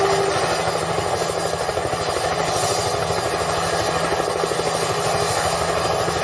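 Helicopter running on the ground with its main rotor turning: a rapid, even chopping pulse over a steady engine hum, the helicopter idling before take-off.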